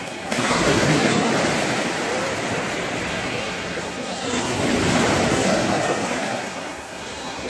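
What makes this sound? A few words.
sea waves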